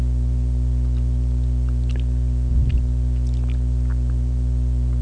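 Steady low electrical hum with several overtones, from the recording's background, with a few faint ticks and a brief soft low sound about three seconds in.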